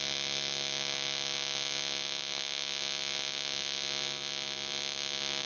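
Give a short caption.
AC TIG welding arc from a Miller Dynasty 210 on aluminum pipe.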